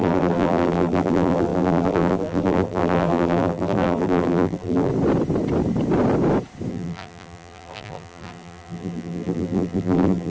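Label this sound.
wind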